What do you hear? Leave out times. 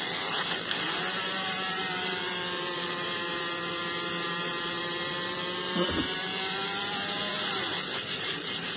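Laser marking machine engraving a metal dog tag: a steady low hum.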